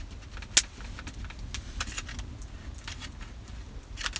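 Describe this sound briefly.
Open wood fire crackling and popping over a steady low rumble.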